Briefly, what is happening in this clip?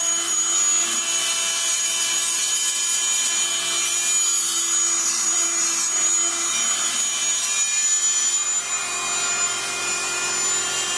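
Fein Multimaster oscillating tool running, its blade grinding out tile grout.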